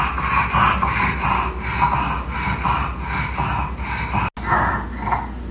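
Bulldog snorting as it breathes: rapid, noisy breaths about two or three a second. The sound drops out for an instant about three-quarters of the way through.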